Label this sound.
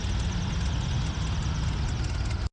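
airplane engine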